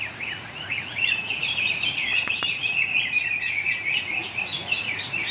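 Many caged cucak ijo (green leafbirds) singing at once: a dense, overlapping chatter of rapid chirps and whistled phrases that grows fuller about a second in.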